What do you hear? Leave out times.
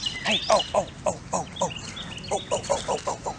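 Songbirds chirping over and over in short, high, arched notes.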